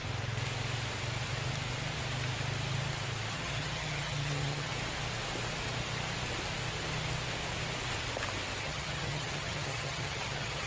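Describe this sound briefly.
Steady rushing hiss of rain and a flood-swollen river.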